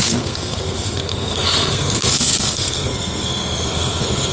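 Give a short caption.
Dry bamboo leaves and stems crackling and rustling as someone pushes through a bamboo clump.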